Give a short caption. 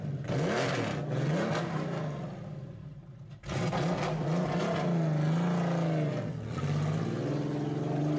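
Rally cars driven hard through a tight bend one after another, first a Porsche 911, later a Mercedes 190E saloon. Each engine revs high, drops in pitch on lift-off and climbs again as the car accelerates out, with tyre squeal as they slide.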